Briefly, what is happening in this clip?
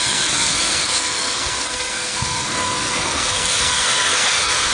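Nickel Plate Road 765, a Lima-built 2-8-4 Berkshire steam locomotive, hissing steam from its open cylinder cocks.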